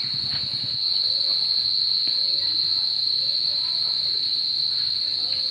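Insects keep up a steady, high-pitched drone throughout. A motorcycle engine runs low underneath and fades out about a second in.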